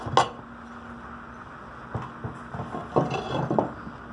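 Tinted glass sample panels clinking and knocking lightly as they are handled, in a few scattered taps and one sharp click at the end, over a faint steady hum.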